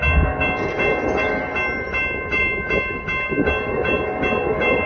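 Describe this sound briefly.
Air horn of an approaching BNSF diesel freight locomotive blowing a sustained multi-note chord.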